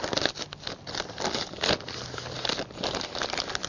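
Plastic bag of potting soil crinkling and rustling with many small crackles as it is shaken out and handled over a pot, with the soil spilling in.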